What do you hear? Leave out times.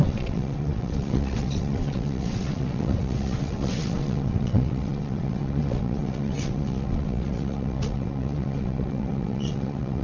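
JR Hokkaido KiHa 40 series diesel railcar idling while stopped: a steady low engine hum, with a few faint clicks and knocks.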